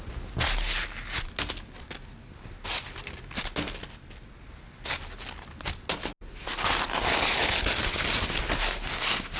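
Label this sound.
pencil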